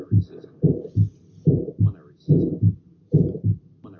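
Heart sounds heard through a stethoscope, about 70 beats a minute: each beat is a pair of thumps, with a murmur filling the gap between the first and second sound. This is the systolic ejection murmur of aortic valve stenosis.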